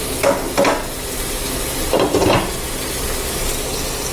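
A wooden spatula scrapes through cooked basmati rice in a nonstick pan twice. About two seconds in, a glass lid is set on the pan with two knocks, over a steady hiss.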